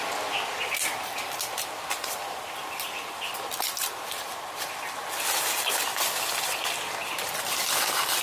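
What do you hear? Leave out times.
Rustling and crackling of dry leaves and twigs.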